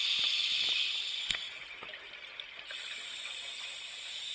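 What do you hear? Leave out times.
Scuba diver breathing through a regulator underwater.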